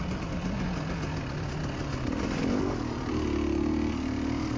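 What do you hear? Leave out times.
Motorcycle engine under way, its pitch rising and falling again and again as the throttle opens and closes, over steady wind hiss.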